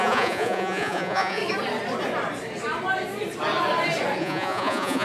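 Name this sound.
chatter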